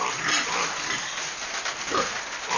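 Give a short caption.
Domestic pigs in their pens grunting over and over.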